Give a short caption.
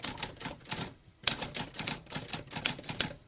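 Typewriter keys being struck in a quick, clattering run of clacks.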